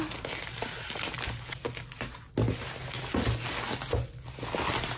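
Packaging crinkling and rustling as the contents of an opened cardboard box are rummaged through, with scattered clicks and a few light knocks.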